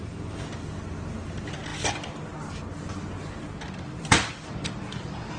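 Clicks and one sharp knock, about four seconds in, of a track saw being handled on its aluminium guide rail, over a steady low hum.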